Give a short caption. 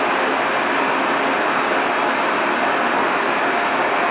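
Steady, even hiss with no distinct events, like a fan or blower running.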